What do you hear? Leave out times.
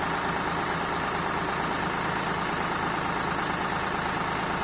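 Eicher tractor's diesel engine running steadily as it powers an ABEL front loader raising its bucket.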